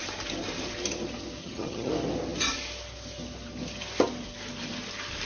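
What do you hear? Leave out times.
Hands swishing and stirring crab pieces in water in an aluminium bowl, the shells rattling, with sharp knocks of the metal bowls against each other and the sink.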